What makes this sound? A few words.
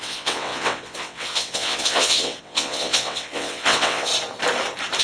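plastic bag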